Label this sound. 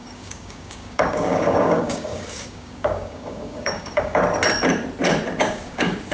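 ratchet wrench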